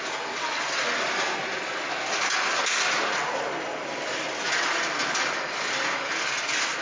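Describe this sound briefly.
Steady mechanical whirring and rattling from small combat robots driving in an arena.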